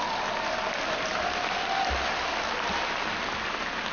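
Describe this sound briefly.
Large audience applauding.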